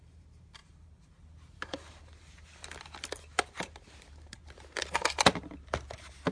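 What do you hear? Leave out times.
Close handling noise of multimeter test leads and wires being worked into the screw terminals of a solar charge controller.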